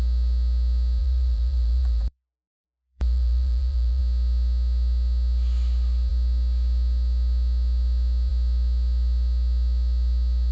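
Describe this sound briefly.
Loud steady low electrical hum.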